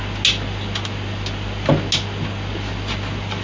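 A few sharp metal clicks as small power-supply mounting screws are fitted by hand into the steel rear panel of a PC case: one about half a second in, then two close together a second and a half later. A steady low hum lies underneath.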